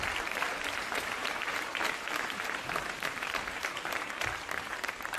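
Theatre audience applauding, a dense steady clapping that eases off at the very end.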